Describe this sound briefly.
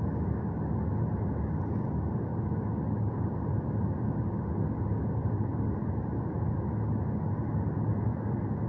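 Steady cabin noise of a jet airliner holding on the runway with its engines at idle, heard from inside the passenger cabin: an even low rumble that neither rises nor falls.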